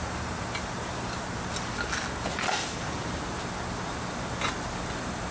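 Granular bonsai soil crunching and clicking as gloved hands press it down into a small ceramic pot, with one sharp click about two and a half seconds in and a few lighter ones, over a steady background hiss.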